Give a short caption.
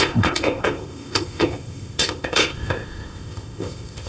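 Scattered light metallic clicks and taps of a T-handle hex key engaging and turning a set screw on a drill press's handwheel and bevel-gear shaft assembly.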